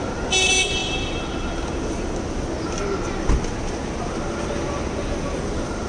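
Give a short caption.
Car horns honking in three short blasts over traffic noise and voices.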